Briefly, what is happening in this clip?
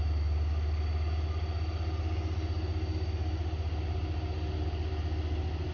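Heavy diesel truck engines labouring slowly up a steep climb, a steady low engine sound.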